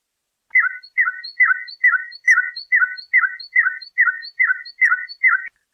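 Moroccan flauta canary singing a tour: a run of about a dozen identical short falling notes, roughly two and a half a second. It starts about half a second in and stops near the end.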